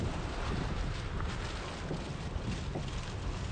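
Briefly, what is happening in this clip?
Wind buffeting the microphone in a steady low rumble, over an even rushing hiss.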